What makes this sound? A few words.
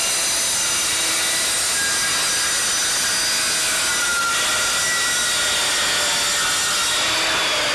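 circular saw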